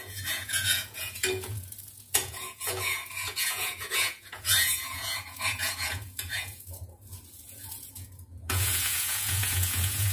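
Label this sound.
frying pan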